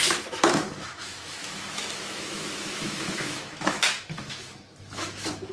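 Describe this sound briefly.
Cardboard rustling and scraping as the flaps of an outer shipping carton are held open and the inner boxed product slides out against them. It comes in several short, noisy strokes.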